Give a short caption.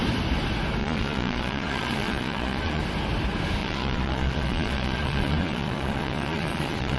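Steady low rumble of an Airbus A330's jet engines at taxi power, heard from a distance as the airliner rolls along the taxiway.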